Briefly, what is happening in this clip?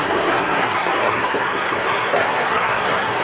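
Indistinct voices of rugby players and spectators calling out across an outdoor pitch, overlapping with no single clear talker, over a faint steady low hum.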